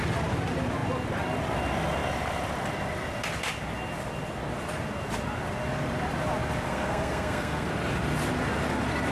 Gongyuan St., Sanchong Dist., New Taipei City - Walking through the traditional market
Walking through the traditional market, Traffic Sound
Sony Hi-MD MZ-RH1 +Sony ECM-MS907
New Taipei City, Taiwan, February 2012